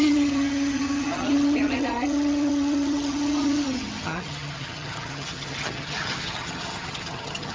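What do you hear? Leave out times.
Concrete poker vibrator running with a steady hum as it compacts wet concrete in a roof slab.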